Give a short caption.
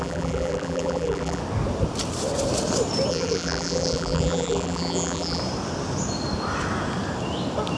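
Woodland birdsong.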